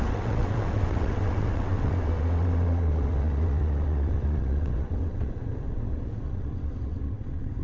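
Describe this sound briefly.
Motorcycle engine running under way.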